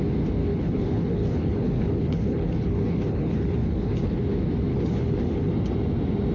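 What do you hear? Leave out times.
Steady cabin noise of a jet airliner in cruise, heard from a window seat over the wing: an even, low rumble of the engines and airflow with a faint steady hum.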